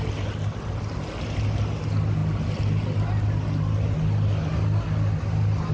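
Engine of a small wooden passenger boat running steadily under way, a low even drone, with water and wind noise over it.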